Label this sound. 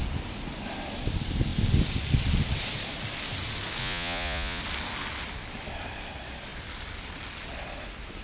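traffic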